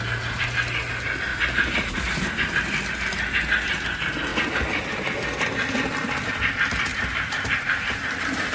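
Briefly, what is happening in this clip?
Sound-fitted N gauge model of a Jubilee-class steam locomotive running with its coaches. Its small onboard speaker plays steam engine sound, with faint clicking from the wheels on the model track.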